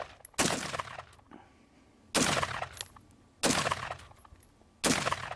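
AR-15 rifle in 5.56 firing five single shots, one every second or so, each crack trailing off in a short echo.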